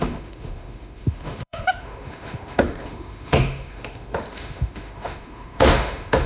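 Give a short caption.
A hard plastic container and its lid knocking and clattering on a wooden floor as a capuchin monkey handles them: a string of irregular sharp knocks.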